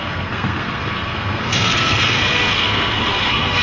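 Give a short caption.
Sawmill machinery running.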